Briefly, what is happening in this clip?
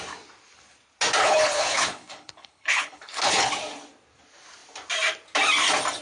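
Tracked stair-climbing machine working under the load of a seated rider: its motor whines in short stop-start runs.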